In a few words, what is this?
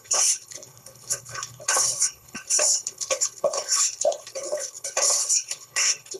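pots and pans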